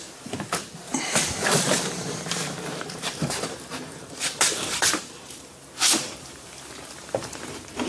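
Wooden cabinet boxes being tipped over and laid face down on cardboard over a concrete floor: scraping and shuffling with several sharp knocks and thuds, the loudest about one and a half, four and a half and five and a half seconds in.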